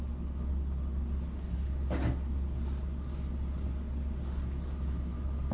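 Hands kneading rice-flour murukku dough in a bowl, with a couple of brief sharper squishing sounds, about two seconds in and near the end, over a steady low hum.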